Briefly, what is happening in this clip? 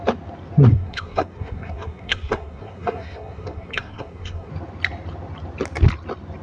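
Close-up eating sounds: many crisp clicks and crunches of chewing raw leafy greens and rice, irregular throughout, with a few louder snaps.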